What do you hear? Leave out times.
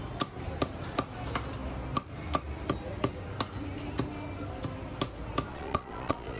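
Steel cleaver chopping crispy deep-fried pork on a thick round wooden chopping block.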